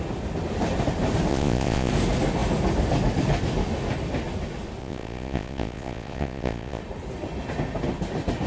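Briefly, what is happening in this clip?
Duronto Express train passing at speed, its wheels clattering over the rail joints in a steady clickety-clack.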